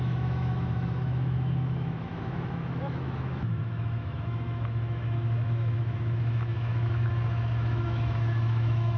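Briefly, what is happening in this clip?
1947 Tatra 87's air-cooled overhead-cam V8 running.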